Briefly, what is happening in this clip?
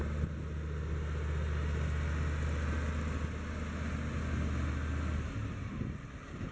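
Caterpillar 3208 V8 diesel engine of a Steiger Bearcat 4WD tractor running loudly as the tractor drives.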